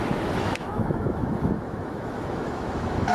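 Low, steady rumble of a 2013 Seagrave Marauder fire engine's diesel engine in city traffic, with wind on the microphone. A short horn blast sounds near the end.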